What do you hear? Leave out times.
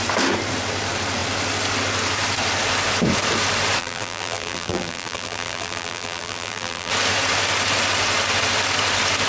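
Pork and onions simmering in sauce in a frying pan: a steady sizzle and bubbling over a low hum.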